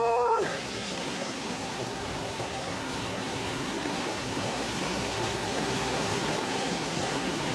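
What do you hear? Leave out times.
Steady rush of a tall waterfall plunging onto rocks.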